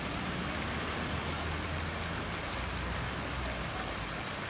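Steady rush of water splashing from a fountain, with a low hum of traffic underneath.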